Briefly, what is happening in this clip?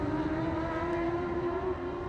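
A pack of dwarf race cars running laps, their motorcycle engines at high revs. Several engine notes overlap, their pitches sliding down and back up as the cars lift and accelerate.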